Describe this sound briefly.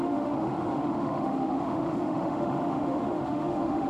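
Steady in-flight cabin noise of a Boeing 767-300ER heard from inside the cabin: the even drone of the wing-mounted Rolls-Royce RB211 turbofan mixed with airflow over the fuselage.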